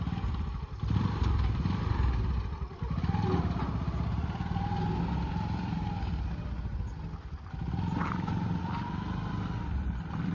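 Motorcycle engine of a motorcycle-based three-wheeled cargo trolley running at low speed as the trolley pulls forward. The engine note dips briefly a few times.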